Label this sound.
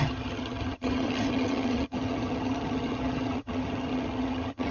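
pot lid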